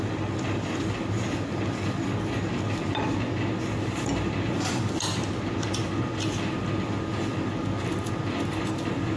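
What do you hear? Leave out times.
Kitchen utensil handling: about five sharp clicks and clinks from a wooden rolling pin and a metal spoon working on a plastic-wrapped counter, over a steady background hum.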